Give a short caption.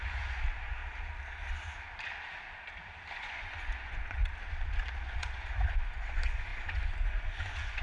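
Hockey skate blades carving and scraping on rink ice in repeated swells as the skater strides and turns, over a low wind rumble on a helmet-mounted camera's microphone. Sharp clicks of sticks and puck come now and then.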